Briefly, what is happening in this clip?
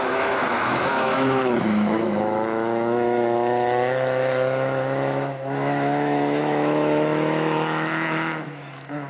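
Rally car engines running at high revs as cars pass on a snowy stage, in three separate passes cut together abruptly. The first is a Volvo 240 saloon rally car.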